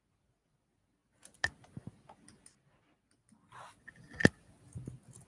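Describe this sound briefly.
A few sharp clicks and knocks and a short rustle between quiet stretches.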